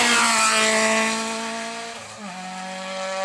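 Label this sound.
rally car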